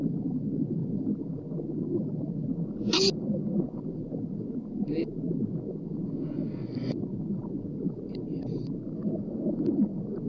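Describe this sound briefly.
Reversed and remixed fragments of speech forming a continuous garbled murmur, from a necrophonic sound bank used for spirit-communication (ITC) sessions. Short sharp hisses break through now and then.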